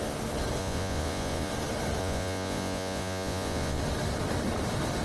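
Motorcycle riding at a steady cruising speed: wind rushing over the microphone, with the engine's steady hum underneath.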